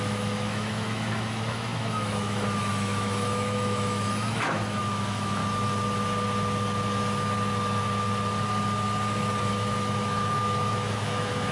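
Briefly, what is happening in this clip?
John Deere 200 excavator's diesel engine running steadily while it digs and swings.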